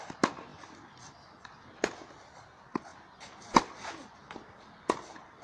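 Tennis balls struck by rackets in a baseline rally on a clay court: four sharp hits, one every second and a half or so, with fainter knocks of the ball bouncing between them.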